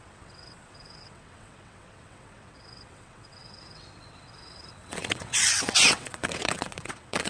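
Short, high insect chirps repeating every half second or so, then, about four and a half seconds in, several loud, harsh bursts of noise lasting under a second each.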